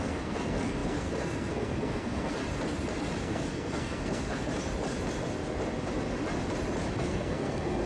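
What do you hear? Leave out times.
Empty CSX coal train's open-top hopper cars rolling past, a steady rumble of steel wheels on the rails.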